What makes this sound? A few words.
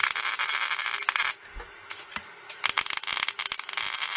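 welder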